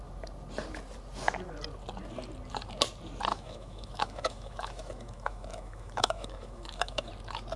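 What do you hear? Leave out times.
Golden retriever chewing a dried pig ear: irregular crisp cracks and crunches as it gnaws.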